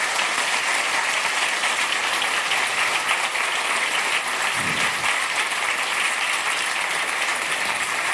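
Audience applauding steadily: the dense patter of many hands clapping at once.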